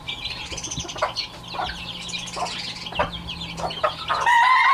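Young chicks peeping faintly with a few soft clicks as they scratch and peck in dirt; near the end a rooster crows loudly in one long call.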